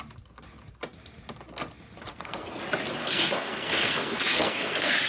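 Die-cast toy cars rolling along orange plastic race track: small clicks at first, then a louder, steady rolling rattle from about two and a half seconds in.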